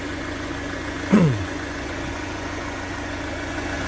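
Chevrolet Captiva's VCDi 16-valve four-cylinder diesel idling steadily with a fine, fast clatter, running on flushing oil to rinse out old oil deposits. About a second in, a brief loud tone falls sharply in pitch across it.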